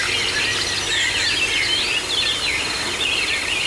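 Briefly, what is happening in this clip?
Many birds singing at once, a dense chorus of chirps, whistles and trills.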